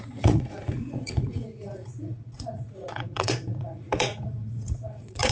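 Handling noise from a phone being repositioned: a few sharp knocks and clicks, the loudest a double knock near the end, over a low steady hum.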